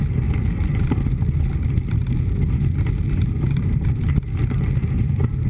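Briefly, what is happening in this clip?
Steady low rumble of a mountain bike's knobby front tyre rolling over a gravel road, picked up by a camera mounted on the front fork, with scattered small knocks and rattles from bumps.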